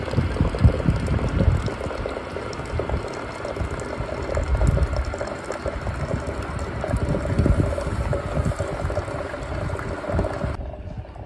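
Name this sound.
samovar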